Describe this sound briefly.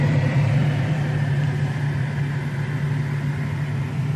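Refrigerator running, a steady low hum from its compressor.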